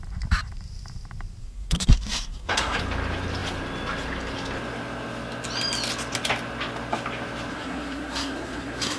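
Knife scraping and peeling cassava roots over a kitchen sink: scattered clicks and scrapes over a steady background hum. A loud knock comes about two seconds in, and a short chirp-like squeak near the middle.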